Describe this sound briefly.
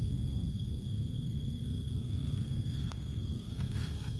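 Forest ambience: a steady high-pitched insect drone over a low rumbling background, with a few faint crackles of steps in dry bamboo leaf litter.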